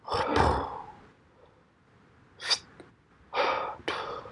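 A man sitting down at a table: soft breathy, rustling movement sounds, with one short sharp click in the middle.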